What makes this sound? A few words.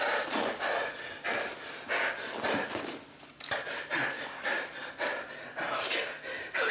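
breathing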